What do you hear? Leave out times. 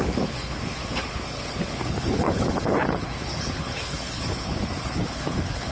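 Heavy diesel excavators with pile-driving attachments running on a sheet-piling site.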